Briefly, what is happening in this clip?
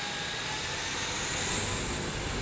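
Ferry's engines working hard as it pulls away from the wharf.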